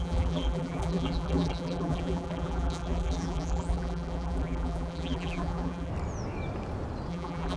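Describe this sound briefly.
Small birds chirping and calling in short, scattered notes over a steady outdoor background hiss.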